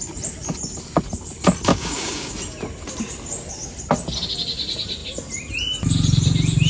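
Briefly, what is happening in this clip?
Wooden lantern box and its sliding lid handled on a table: scattered light knocks and clicks, with birds chirping now and then.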